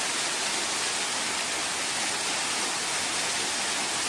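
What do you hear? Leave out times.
Waterfall cascading down a sloping rock face close by, a loud, steady rush of white water.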